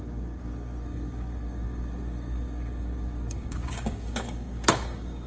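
Low steady room hum, then a few light clicks and taps in the last two seconds, the sharpest about four and a half seconds in, as plastic multimeter test probes are put down on a table.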